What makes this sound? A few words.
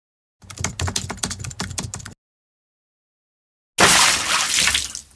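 plastic bottle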